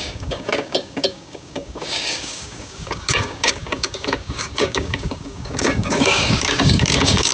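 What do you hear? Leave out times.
Ratchet wrench clicking rapidly as a spark plug is screwed down into a lawn mower engine.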